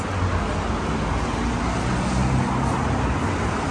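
Street traffic: steady road noise with a motor vehicle's engine running close by. It starts abruptly.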